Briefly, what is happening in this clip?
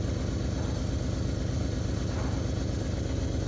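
BMW M52TUB25 2.5-litre straight-six petrol engine running at a steady idle, heard close up in the engine bay.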